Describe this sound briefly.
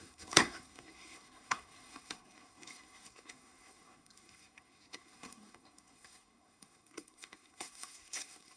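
Plastic wrap being pulled from the roll, torn off and wrapped around a cardboard burger box, crinkling and rustling under the hands.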